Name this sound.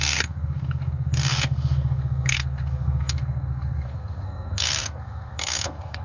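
ratchet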